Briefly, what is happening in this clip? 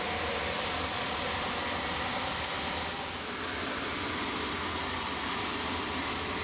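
Rotary barrel grinder's cutting head skiving the inside wall of a wooden cask: a steady, loud machine grinding run.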